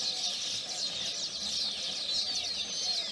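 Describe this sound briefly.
Dense chorus of male baya weavers chattering and twittering at their hanging nests, rapid high chirps overlapping without a break, the courtship chatter males give while wing-fluttering at the nest.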